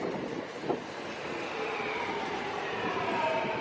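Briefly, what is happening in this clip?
Kintetsu electric commuter trains.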